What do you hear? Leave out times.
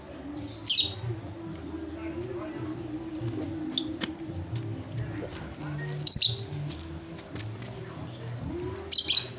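Caged lovebirds giving short, shrill calls: about fifteen sharp cries scattered irregularly, some in quick pairs or triplets, over a faint steady low hum.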